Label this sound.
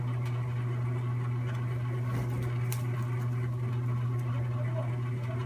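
hum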